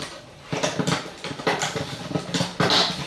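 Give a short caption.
Hotpoint WMFUG 942 front-loading washing machine drum turning laundry through water: irregular sloshing and splashing as the wet load tumbles.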